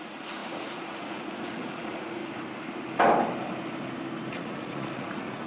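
Dump truck's diesel engine running steadily with the dump bed raised over a fresh pile of crusher rock, with a single loud bang about two and a half seconds in.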